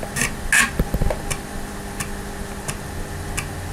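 Panasonic JU-253 Amiga floppy drive reading a disk, its head stepping from track to track: faint, unevenly spaced clicks about one or two a second, with one louder click under a second in.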